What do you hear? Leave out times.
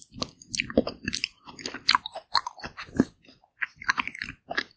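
Repeated crunchy bites into a frozen yellow watermelon ice bar and chewing of the icy pieces, with many sharp wet mouth clicks.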